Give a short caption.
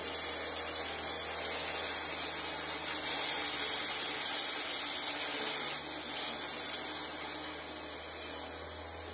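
Table saw switched on suddenly and running steadily with a constant low hum and hiss while a wooden board is fed through the blade.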